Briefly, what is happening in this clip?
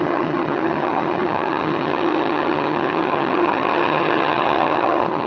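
Boeing 747-400 freighter's four turbofan engines running at low taxi thrust: a steady jet roar with a held whine that sinks slightly in pitch as the aircraft turns away.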